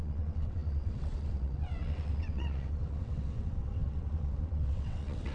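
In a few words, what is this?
cat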